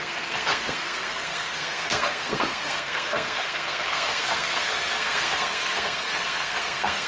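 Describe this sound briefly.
Chicken and vegetable stir-fry sizzling in a frying pan, with a utensil stirring it and now and then clicking against the pan.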